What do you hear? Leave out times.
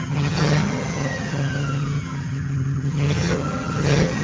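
Mercedes OM606 inline-six turbodiesel, running a Dieselmeken mechanical injection pump and an HX35W turbo, being revved again and again, each rev rising and falling in pitch.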